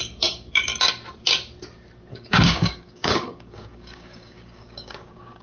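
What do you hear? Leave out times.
Electric hand mixer beating mashed banana into a butter and egg mixture in a stainless steel bowl.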